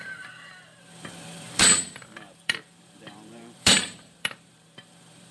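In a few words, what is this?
hammer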